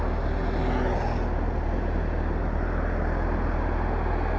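Steady highway traffic noise with a deep, constant rumble; no single event stands out.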